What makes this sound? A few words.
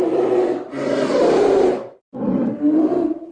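polar bear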